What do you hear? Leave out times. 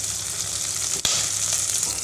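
Sliced onions, green chillies and whole spices sizzling steadily in hot ghee and oil in an aluminium pressure cooker, stirred with a wooden spatula.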